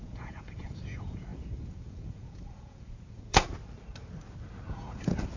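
A compound bow being shot: one sharp, loud snap of the string releasing the arrow, about three and a half seconds in.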